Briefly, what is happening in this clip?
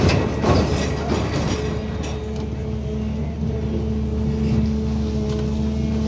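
SANY crawler excavator's diesel engine running steadily under hydraulic load.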